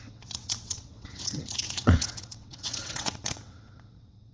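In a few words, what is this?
foil wrapper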